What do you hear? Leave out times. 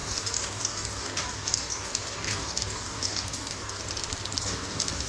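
Two semolina-and-poppy-seed-coated rohu fish shallow-frying in oil on low flame, with a steady sizzle and fine crackling throughout.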